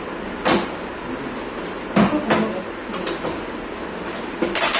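Several separate knocks on a hard surface, spread over a few seconds, with some coming in quick pairs.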